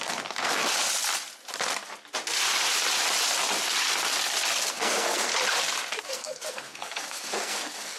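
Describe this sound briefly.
Chupa Chups lollipops in plastic wrappers being poured out of a bag onto a heap of candy: a dense, continuous clatter and crinkle of wrappers.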